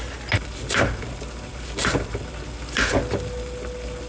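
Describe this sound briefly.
Chef's knife slicing a green onion on a plastic cutting board.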